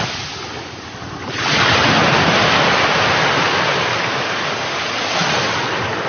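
Rough monsoon sea surf breaking on a beach. One wave crashes about two seconds in, then washes up the shore and slowly fades.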